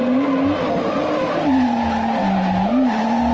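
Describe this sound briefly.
Nissan R32 Skyline drift car being drifted: the engine runs hard at high revs.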